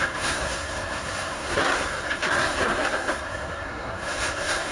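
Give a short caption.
Thin plastic bag crinkling and rustling as it is handled and opened by hand.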